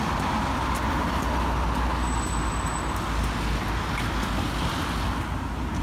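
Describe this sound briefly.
Steady road traffic noise from cars on a busy roundabout, with a low rumble of engines and tyres.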